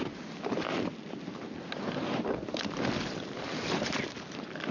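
Snowshoe footsteps crunching in fresh snow, about one step a second, with a sharper click just past halfway.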